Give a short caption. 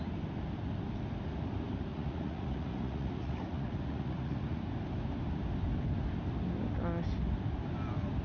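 Steady rush of ocean surf along the beach.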